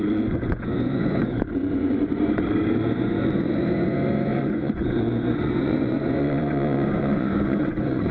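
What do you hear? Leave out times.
Motorcycle engine accelerating up through the gears, its pitch rising in each gear and dropping back at three or four upshifts.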